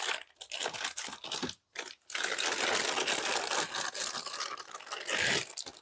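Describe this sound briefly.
Clear plastic packaging bag crinkling and rustling as it is handled and pulled off a laptop accessory.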